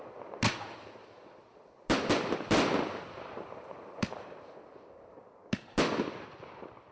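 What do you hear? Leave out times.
A 250-shot fan-pattern firework cake of 1 to 1.25 inch shells firing.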